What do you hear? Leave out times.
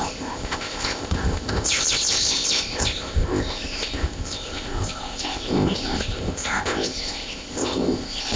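Young giant pandas play-fighting: scuffling and rustling in dry leaves and dirt.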